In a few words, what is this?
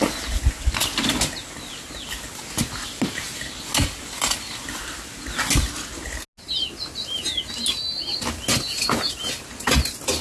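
digging bar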